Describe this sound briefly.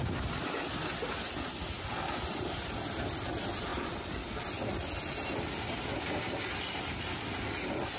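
Pressure washer's high-pressure water jet hissing steadily as it blasts caked mud off a tractor-mounted rotary tiller.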